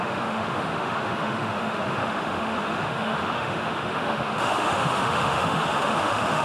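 Steady outdoor wind noise, a rushing hiss that gets louder and brighter about four and a half seconds in.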